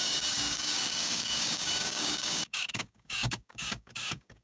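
Cordless impact driver driving wood screws into the fence board: one steady run of about three seconds, then a string of short bursts with silent gaps between them as the trigger is pulled again and again.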